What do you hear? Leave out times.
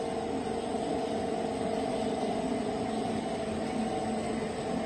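Carbon fiber tape impregnation line running, with a steady machine hum of two held tones over a low rumble.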